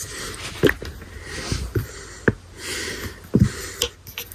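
A handful of separate light clicks and knocks, spread through the few seconds, from a plastic shampoo bottle being handled and poured over a plastic tub of slime.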